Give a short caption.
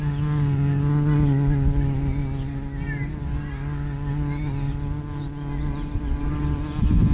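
Bumblebee flying close by, its wingbeats making a steady low buzz.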